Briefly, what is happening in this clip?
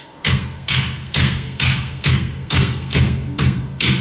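Repeated hammering blows at an air conditioner's metal wall-mounting plate while it is being fixed to the wall.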